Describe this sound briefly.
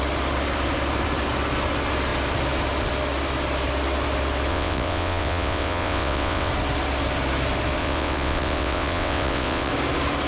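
Sonalika DI 750 tractor's diesel engine running steadily under heavy load, pulling a trolley heaped with soil up a steep climb.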